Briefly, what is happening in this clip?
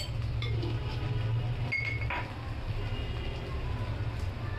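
Sliced onions frying in oil in a steel wok with a low sizzle, broken by scattered sharp clinks of a metal spoon and spatula against the pan.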